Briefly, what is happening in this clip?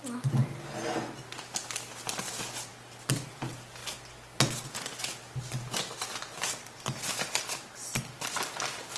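Plastic marshmallow bag crinkling and crackling irregularly as it is handled and marshmallows are pulled out of it, with a few soft knocks scattered through.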